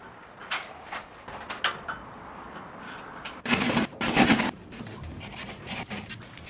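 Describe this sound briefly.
Hand work on drywall and metal framing: irregular scraping strokes and rustling, with scattered light knocks.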